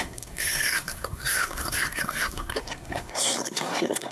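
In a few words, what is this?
chocolate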